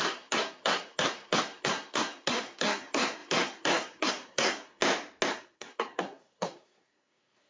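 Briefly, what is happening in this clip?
Small hammer tapping brads into a thin wooden strip on the back of a mirror frame. A few scattered knocks come first.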